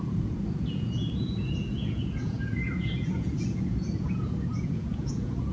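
Several wild birds chirping and whistling in short, separate notes, some level and some sliding, over a steady low background rumble.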